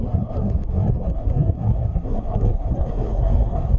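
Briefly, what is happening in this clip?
Motorcycle engine running at road speed, a steady drone whose pitch drifts gently up and down through the bends, mixed with wind and road noise at the camera.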